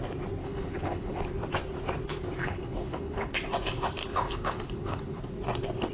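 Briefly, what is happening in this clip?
Close-miked eating of mutton curry and luchi by hand: wet chewing, lip smacks and many small mouth clicks, over a steady low hum.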